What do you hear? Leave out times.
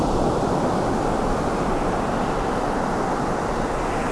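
Ocean surf breaking and washing up a sand beach.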